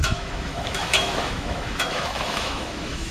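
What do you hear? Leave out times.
Scattered knocks and clatter.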